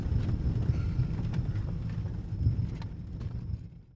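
Inside a pickup truck's cab, driving slowly over a rough, rutted forest track: a heavy low rumble with irregular knocks and rattles as the truck bounces. The sound fades out at the end.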